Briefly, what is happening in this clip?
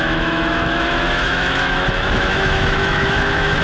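Race truck engine at racing speed, heard from inside the cab.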